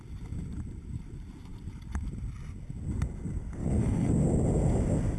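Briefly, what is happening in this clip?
Wind rumbling on an action camera's microphone while skiing downhill, with skis running on snow.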